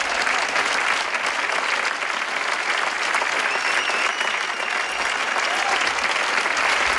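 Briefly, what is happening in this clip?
Theatre audience applauding steadily during a curtain call, a dense continuous clapping.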